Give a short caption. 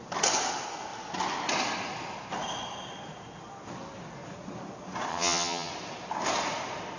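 Racquetball rally: sharp smacks of the racquet striking the ball and the ball hitting the court walls, echoing in the enclosed court.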